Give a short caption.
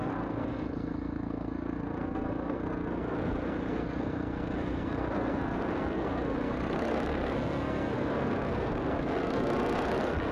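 Motorcycle riding at road speed: a loud, steady rush of wind over the microphone.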